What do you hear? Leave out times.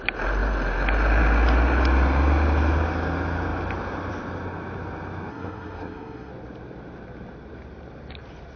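Engine of a 1984 International 1954 service crane truck as it drives close past and away.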